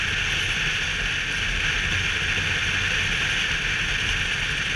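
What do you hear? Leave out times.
Steady wind rush over the camera's microphone at road speed on a BMW R 1200 GS motorcycle, with the low drone of its boxer-twin engine and the road underneath.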